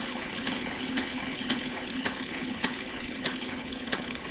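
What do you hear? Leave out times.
Homemade buggy's 31cc two-stroke string-trimmer engine running steadily, driving a fast-spinning rear wheel through a roller chain.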